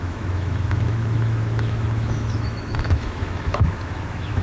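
Steady low outdoor hum, with a few short knocks about three to four seconds in.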